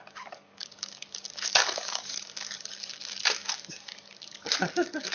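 Foil trading-card pack wrappers being torn open and crinkled: a crackly rustling with two louder crackles partway through.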